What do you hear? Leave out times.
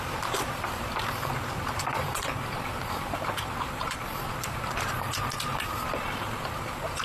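Close-miked eating sounds: chewing and mouth clicks at irregular intervals, over a steady low hum.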